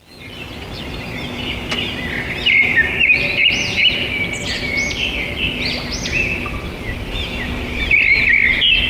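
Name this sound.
bird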